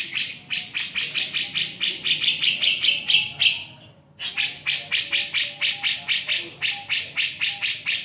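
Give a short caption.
Caged grey-cheeked bulbul (cucak jenggot) giving its rapid 'beset' chatter.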